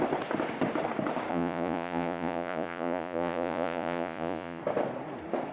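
Heavy small-arms gunfire: a dense, continuous crackle of many overlapping rifle shots with no pause.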